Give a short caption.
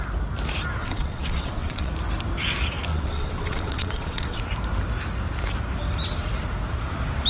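A cat crunching dry kibble close by, in short irregular clicks, over a steady low rumble.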